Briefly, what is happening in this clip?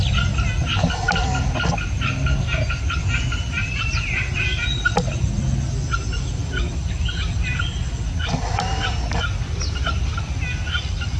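Birds calling in the background, short chirping notes repeated over and over, with scattered sharp clicks and a steady low rumble underneath.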